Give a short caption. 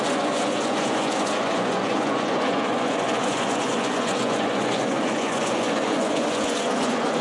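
A field of NASCAR Sprint Cup stock cars' V8 engines running at speed around an oval. The blended engine noise is loud and steady, with pitches drifting up and down as cars go past.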